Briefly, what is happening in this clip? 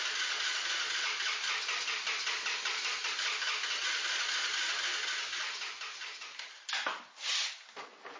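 Electric starter cranking the Honda FourTrax 300's single-cylinder engine with an even, rapid beat of compression strokes, without the engine catching.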